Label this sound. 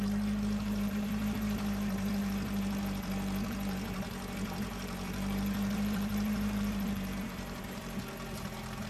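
car engine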